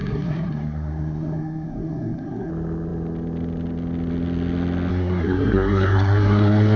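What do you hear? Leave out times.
Mitsubishi Lancer Evo X turbocharged four-cylinder through a 3-inch Scorpion turbo-back exhaust with the catalyst removed, heard at the rear bumper under way.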